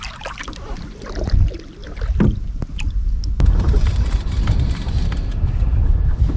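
Canoe on the water: paddle dripping and light splashing with a few hollow knocks against the hull, then a steadier low rush of water from about three seconds in.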